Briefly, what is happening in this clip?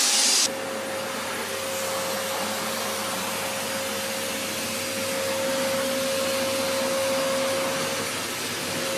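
Enrich Fogger C150 PLUS electric fine-mist fogger running: the steady rush of its blower motor with a constant whine.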